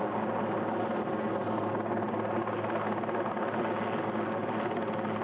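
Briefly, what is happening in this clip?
Helicopter flying overhead, its rotor and engine making a loud, steady drone with a set of constant tones.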